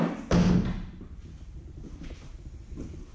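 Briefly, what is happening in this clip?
Interior wooden door opened by its knob.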